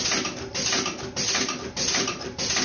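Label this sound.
forming machine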